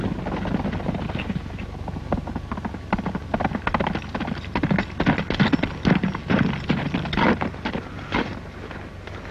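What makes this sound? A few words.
gunshot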